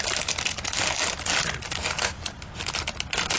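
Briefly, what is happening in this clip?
Plastic snack bag crinkling as it is handled to get at the corn sticks.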